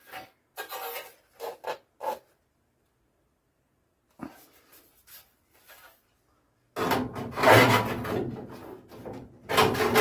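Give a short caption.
A bubble-arch panel being hand-bent and pressed against a Mk1 Ford Escort's rear wheel arch: irregular scraping, rubbing and knocking of the panel on the bodywork. It comes in bursts with short pauses.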